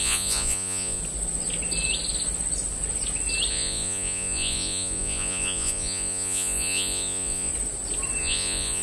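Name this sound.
bird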